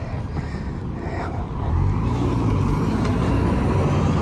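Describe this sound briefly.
A small car, a Fiat 500, drives slowly past.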